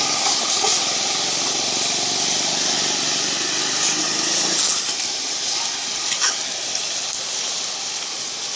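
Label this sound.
ambient noise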